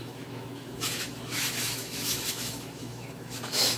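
A steady low hum with a few soft, brief rustling noises: about a second in, a longer stretch in the middle, and once near the end.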